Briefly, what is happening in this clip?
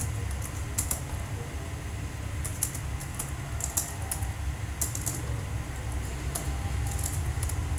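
Typing on a computer keyboard: irregular clusters of quick key clicks over a steady low hum.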